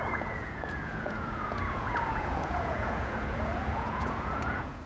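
Emergency vehicle siren with one slow wail, its pitch falling for about three seconds and then rising, over a steady low traffic hum. Both cut off about four and a half seconds in.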